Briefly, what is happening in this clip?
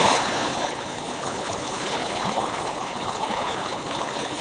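Small sea waves breaking and washing up a pebble beach, foam running over the stones.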